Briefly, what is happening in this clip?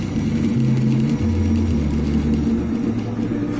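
Jeep Cherokee in-tank electric fuel pump running on an outside power supply, whirring steadily. Its hum shifts in pitch in steps as the fuel return line is pinched off and released, part of a fuel-pressure test.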